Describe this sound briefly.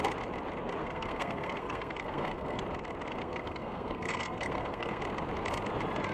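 Wind rushing over a bike-mounted camera's microphone and tyre noise on a concrete road while cycling, with scattered knocks and clicks.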